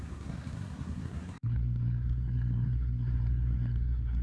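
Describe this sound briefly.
Snowmobile engine running, heard from a camera mounted on the sled.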